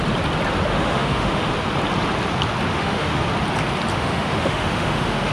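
Fast-flowing Ganges rapids rushing over boulders close by: a steady, loud rush of white water.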